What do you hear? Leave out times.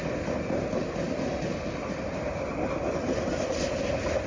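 Freight train cars loaded with open-top containers rolling past at close range: a steady rumble and clatter of steel wheels over the rail joints, going on without a break.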